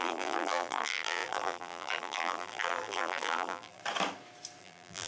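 Stiff clear plastic blister packaging crackling and clicking as it is pried open and a scope mount is pulled out of it. It goes quieter about four seconds in, with a few more clicks near the end.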